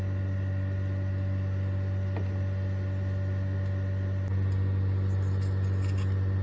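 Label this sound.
hum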